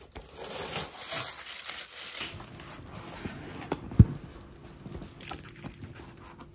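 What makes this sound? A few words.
wrapping paper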